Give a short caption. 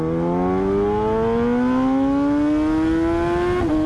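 Kawasaki ZX-10R's inline-four engine pulling under acceleration.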